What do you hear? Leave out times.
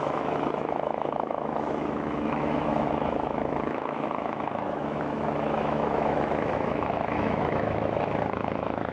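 Agusta A109 twin-turbine helicopter approaching and descending to land.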